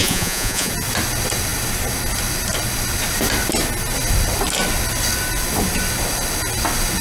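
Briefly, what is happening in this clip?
Scattered, irregular light metallic clicks and taps of hand tools and parts being handled while the lever arm of a Bridgeport 8F milling-machine power feed is fitted and tightened.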